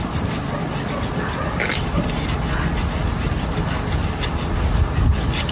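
Knife scraping and cutting against a redfish's thick, deep-set scales, a faint rasping, with a dull thump about four and a half seconds in.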